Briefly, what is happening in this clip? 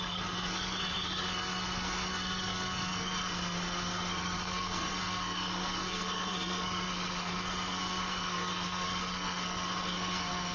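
Electric countertop blender running steadily, its motor holding one even hum as it churns a frothy lemon-juice drink in a plastic jar.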